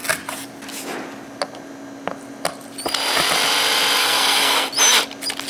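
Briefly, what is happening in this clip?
Cordless drill running in three short bursts.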